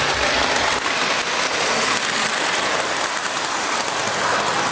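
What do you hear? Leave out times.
Lionel Hudson model steam locomotive and its cars running along O gauge model track: a steady rumbling hiss of wheels and motor that swells as the train passes close by.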